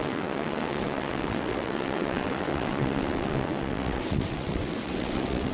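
Wind blowing across the microphone, a steady rushing noise, with one brief thump about four seconds in.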